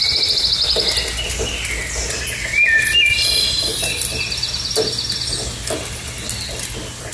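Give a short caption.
Songbirds singing in woodland: many short whistled and chirped phrases repeated throughout.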